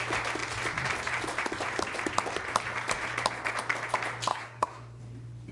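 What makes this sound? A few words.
audience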